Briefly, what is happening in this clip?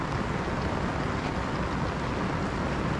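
Heavy rain falling steadily, a loud, even hiss with no breaks.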